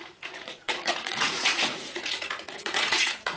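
A flower pot being pushed, dragged and knocked about on a concrete floor by a playing dog. It scrapes and clatters in a run of irregular bursts.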